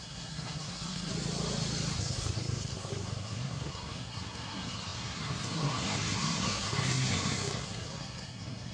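A motor vehicle's engine running, a low rumble that swells about one and a half seconds in and again near the end before easing off. A faint, even train of insect chirps sounds high above it.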